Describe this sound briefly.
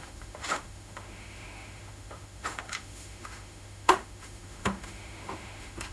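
Light metallic clicks and taps of a hex key and small hand tools against a steel linear rail and its bolts, scattered and irregular.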